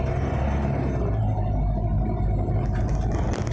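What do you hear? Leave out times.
Mitsubishi Canter light truck's diesel engine running steadily at road speed, heard inside the cab.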